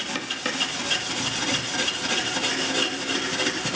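Horsehair shoeshine brush buffing a paste-wax finish on a cherry and maple box lid: rapid back-and-forth strokes of the bristles scrubbing over the waxed wood, stopping near the end.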